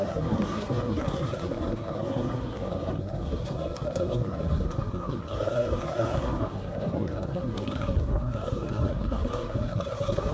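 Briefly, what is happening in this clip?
Sur-Ron Light Bee X electric dirt bike riding hard on a dirt trail: a motor whine that wavers in pitch with the throttle, over a steady rumble of wind on the microphone and tyres on the ground.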